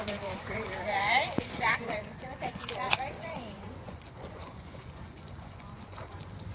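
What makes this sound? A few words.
horse hooves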